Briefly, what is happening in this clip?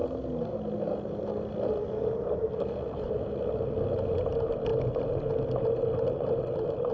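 Wind rushing over the microphone of a camera mounted on a moving bicycle, with road rumble and small rattles from the bike.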